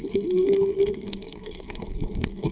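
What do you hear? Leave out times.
Muffled underwater noise picked up by a submerged camera.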